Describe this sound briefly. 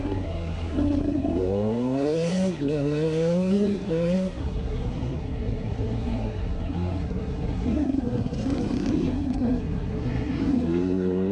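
2016 Husqvarna TE 125's two-stroke single-cylinder engine revving hard under a rider, its pitch climbing in steps through the gears and falling away between runs, over and over.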